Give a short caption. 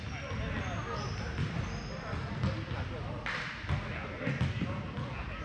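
Indoor volleyball play in a large, echoing gym hall: the ball is struck and hits the floor again and again in sharp smacks, among indistinct players' voices.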